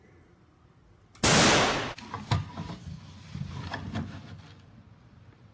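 A single loud gunshot bang about one and a half seconds in, followed by a couple of seconds of scattered knocks and clatter.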